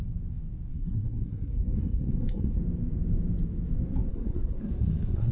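Deep, steady rumble with a faint held tone above it, as in a title-sequence drone. A high, shimmering hiss joins it near the end.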